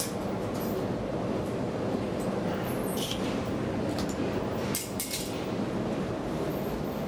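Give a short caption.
1999 KONE inclined traction elevator running along its inclined track, heard from inside the cab.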